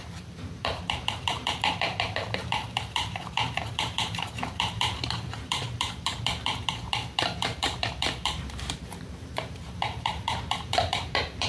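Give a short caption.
Metal palette knife clicking and scraping against a plastic paint palette as acrylic paint is stirred in its wells.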